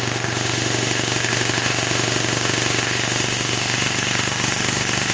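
Two-stroke engine of a New West 707 chainsaw running steadily at low speed, an even buzz with no revving.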